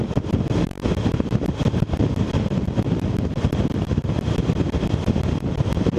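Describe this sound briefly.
Wind rushing and buffeting over the microphone of an action camera mounted on a BMW R1200RT motorcycle riding at about 35 mph, with a steady low rumble from the bike and road beneath.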